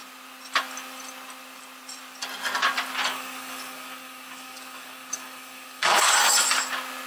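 Metal clinks and rattles of a tow truck's winch hook and chain being handled and hooked to a vehicle: a single click about half a second in, a short run of clinks around three seconds, and a louder rattle of chain near the end. A steady low hum runs underneath.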